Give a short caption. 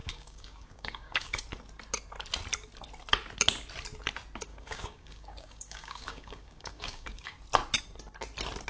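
Hands squishing and kneading clear slime packed with small foam beads: sticky, wet squelches with dense crackling pops.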